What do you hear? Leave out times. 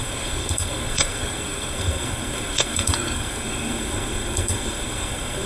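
Computer mouse clicking.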